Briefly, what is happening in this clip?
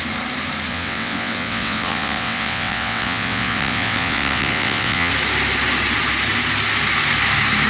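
Model freight train running along the track.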